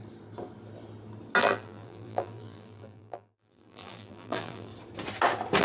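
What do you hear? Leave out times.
Metal tongs clicking and tapping against a glass bowl and a ceramic plate while shredded chicken is served, as scattered single clinks.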